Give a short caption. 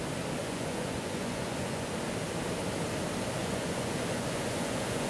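Water spilling over a low concrete dam: a steady, even rush of falling water with no let-up.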